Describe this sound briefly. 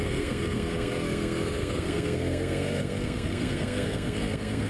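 Motorcycle engine heard from on board while riding, mostly at a steady cruise with loud wind rush.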